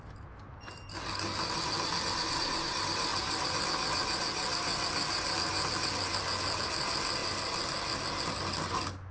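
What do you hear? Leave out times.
Cordless drill with a masonry bit drilling into a brick wall.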